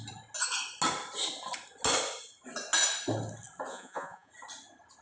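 Cutlery and dishes clinking and knocking at a meal table, a series of sharp clinks with short ringing. The loudest knock comes a little over one and a half seconds in.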